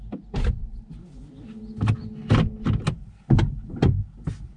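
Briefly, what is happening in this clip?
Inside a parked car being readied to drive.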